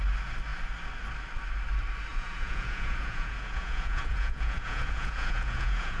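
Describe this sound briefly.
Skis scraping over packed snow on a downhill run, with wind buffeting a helmet-mounted GoPro microphone as a steady low rumble.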